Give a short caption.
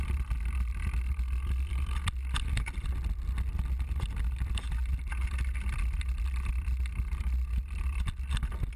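Riding noise picked up by a GoPro HD Hero on a mountain bike descending a gravel forest trail: a steady, loud low rumble of wind buffeting and tyres rolling over the trail, with several sharp knocks as the bike hits bumps.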